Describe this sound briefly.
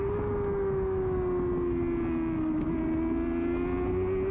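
Honda Hornet 250's 249 cc inline-four engine running at very high revs under hard riding on track, heard from on the bike.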